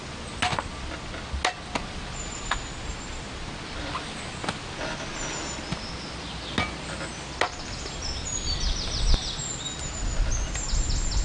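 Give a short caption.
Machete chopping a plucked whole duck on a wooden stump chopping block.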